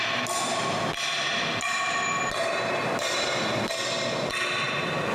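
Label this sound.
hammer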